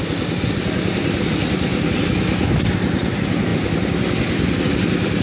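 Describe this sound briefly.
Steady rushing of a shallow stream over stones.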